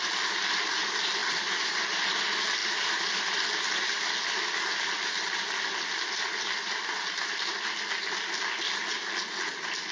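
An audience applauding: dense, steady clapping that eases slightly near the end.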